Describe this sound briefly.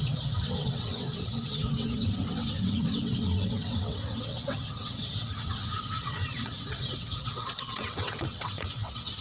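Outdoor garden ambience: a steady high-pitched chorus of insects with occasional bird calls, over low rustling as the phone is moved through the leaves.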